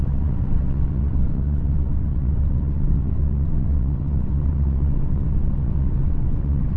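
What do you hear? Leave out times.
Steady engine drone and road noise inside a heavy truck's cab while driving.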